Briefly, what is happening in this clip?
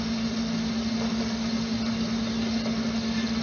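Vertical metal-cutting bandsaw running steadily with a constant hum, its blade sawing through a metal block.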